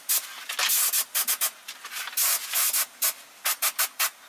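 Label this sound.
spray gun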